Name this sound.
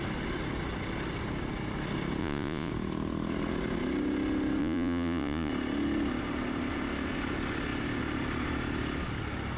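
dirt bike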